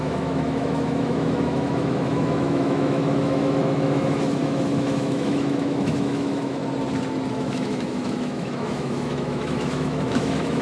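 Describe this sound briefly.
Scania L94UB bus's diesel engine and ZF automatic gearbox heard from inside the passenger cabin as the bus drives.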